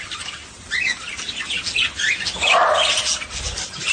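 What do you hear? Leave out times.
A group of budgerigars chattering in a cage.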